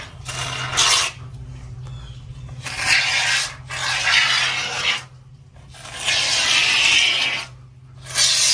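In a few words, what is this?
spray foam can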